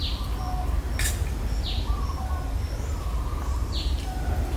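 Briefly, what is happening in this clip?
Birds chirping in short repeated calls over a faint steady low rumble, with a couple of sharp clicks.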